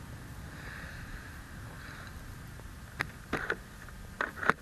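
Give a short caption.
Handling noise on a foam RC model plane.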